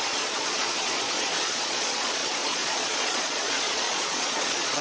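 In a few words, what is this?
noise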